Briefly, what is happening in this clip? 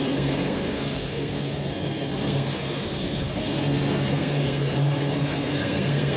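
A long container freight train of loaded flat wagons rolling steadily past, its wheels rumbling on the rails.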